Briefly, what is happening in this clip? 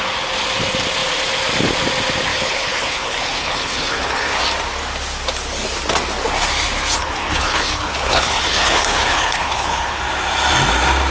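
Mitsubishi Lancer's 2.0-litre 4B11 four-cylinder engine idling steadily, with a few clicks and knocks from handling in the cabin.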